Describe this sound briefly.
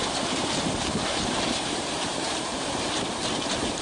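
Sea surf breaking and washing up the sand, with wind buffeting the microphone.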